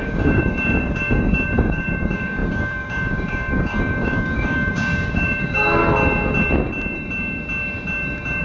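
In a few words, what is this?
train horn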